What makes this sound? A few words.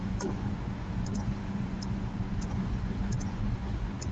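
computer mouse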